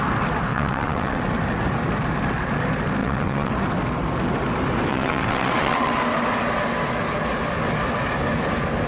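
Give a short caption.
Steady rush of wind and road noise at a handlebar-mounted camera on a bicycle riding along a highway shoulder.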